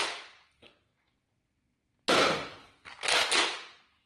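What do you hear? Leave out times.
Nerf Rival Roundhouse spring-powered blaster, with its stock spring, being fired and worked over and over.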